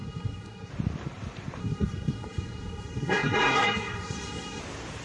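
A car horn honks once, briefly, about three seconds in, over the low rumble of street traffic.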